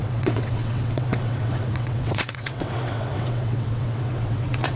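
Comic books in clear plastic bags being handled and moved one over another: scattered crinkles and light taps of the plastic, the sharpest a little over two seconds in and a quick cluster near the end. A steady low hum lies under it.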